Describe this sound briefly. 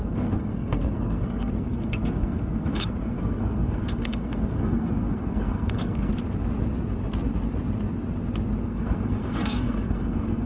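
Small clicks and clinks of a miniature metal baking tin and tiny utensils being handled, over a steady low hum.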